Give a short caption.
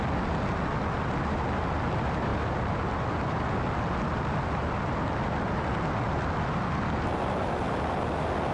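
Light single-engine propeller airplane in cruise: a steady engine drone mixed with heavy airflow noise.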